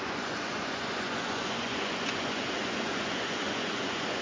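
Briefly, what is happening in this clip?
Mountain stream water running steadily, an even, unbroken rushing hiss.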